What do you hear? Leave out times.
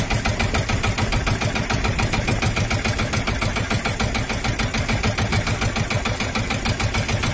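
Engine of a motorized outrigger fishing boat running steadily with a rapid, even beat, strongest in the low range.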